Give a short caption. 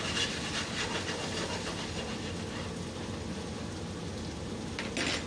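Handling noises at a kitchen counter.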